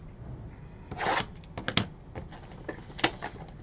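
Clear plastic shrink-wrap being torn and peeled off a cardboard trading-card box: a scratchy tear about a second in, then a string of sharp crackles and clicks.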